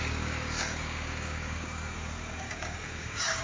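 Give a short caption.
A metal spatula clinking a few times against a large iron cooking pan.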